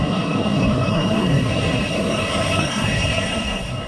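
Airliner jet-turbine noise: a steady low rumble with several high, steady whining tones over it, easing slightly near the end.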